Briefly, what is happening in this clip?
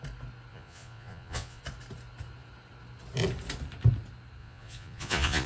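Rabbit's feet scrabbling and hopping on a cardboard-lined wooden enclosure floor.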